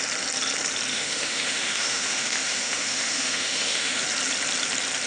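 Sea scallops searing in hot extra virgin olive oil in a nonstick Teflon frying pan: a steady sizzle.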